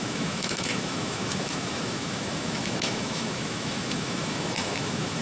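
A few faint, sharp clicks of a small screwdriver working on the plastic underside of a laptop, with a quick run of four about half a second in, against near silence.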